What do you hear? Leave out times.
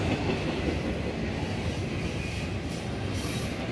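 BNSF double-stack intermodal freight train's well cars rolling past: a steady rumble and clatter of steel wheels on the rails, with a couple of brief high squeaks.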